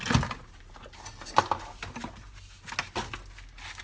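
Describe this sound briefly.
Irregular clicks, knocks and clatter of tools and metal parts being handled on a workbench while a power drill is set in place on a drilling rig. No motor is running.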